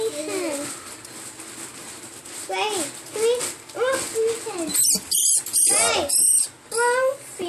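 High-pitched squealing cries. They are softer and chattering through the first half, then loudest and shrillest in a few sharp squeals between about four and a half and six and a half seconds in.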